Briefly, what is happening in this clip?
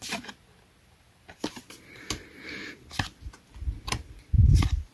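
Pokémon trading cards being flipped through by hand: a run of short, sharp clicks and snaps as each card is slid off the front of the stack onto the back.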